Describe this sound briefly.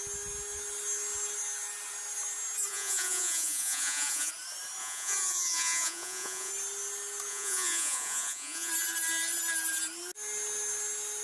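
Handheld rotary tool (Dremel-type) running at high speed with a steady whine while cutting and grinding the corners off plastic vacuum-motor mounts. Its pitch dips each time the bit bites into the plastic and comes back up as it is eased off.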